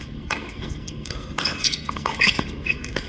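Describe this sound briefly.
Pickleball doubles rally.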